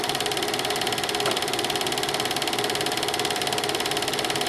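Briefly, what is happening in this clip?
Film projector running: a steady, even mechanical clatter of the film transport, with no other sound over it.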